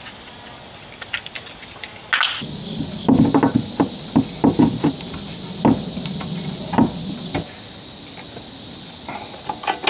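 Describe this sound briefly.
Black iron gas pipe being worked with a pipe wrench: scattered sharp metal knocks and clanks as the pipe is gripped and turned into its fitting, over a steady background drone of insects.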